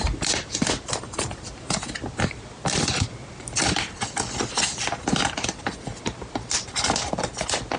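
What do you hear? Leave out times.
Thin clear plastic card sleeve crinkling and crackling in the hands as a trading card is slid into it.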